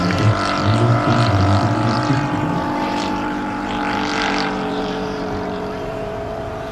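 Engine of a large-scale RC Hawker Sea Fury model in flight, a steady drone that fades as the plane flies away.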